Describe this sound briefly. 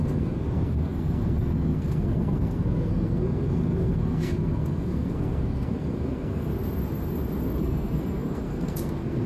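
Cabin noise inside a Volgabus 4298.G4 city bus: a steady low rumble of engine and running gear.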